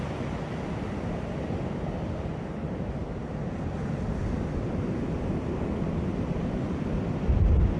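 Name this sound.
ocean waves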